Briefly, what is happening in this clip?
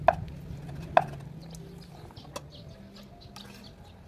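Cleaver chopping beef on a wooden cutting board.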